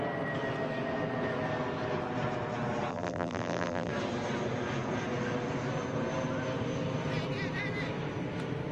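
A loud, steady engine drone whose tones sink slowly in pitch throughout, with voices calling over it.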